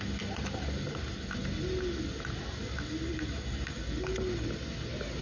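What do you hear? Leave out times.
A dove cooing faintly in the background.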